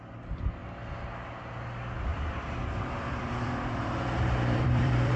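A motor vehicle's engine running, its sound swelling to a peak about four and a half seconds in and then easing off, with a brief knock just under half a second in.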